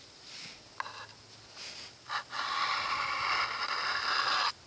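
Smith's 750-grit sharpening stone drawn by hand along the convex edge of a Svord Von Tempsky bowie knife's L6 tool-steel blade. A click about a second in and a short scrape, then one long gritty stroke of about two seconds that stops abruptly near the end.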